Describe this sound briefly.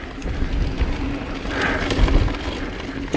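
Wind buffeting a helmet-mounted camera and tyres rolling over a dry, rocky dirt trail as an enduro mountain bike descends, with frequent clicks, knocks and rattles from the bike over rocks and roots.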